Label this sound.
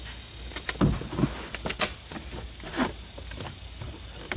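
screwdriver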